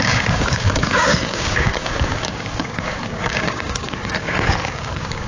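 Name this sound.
fabric rustling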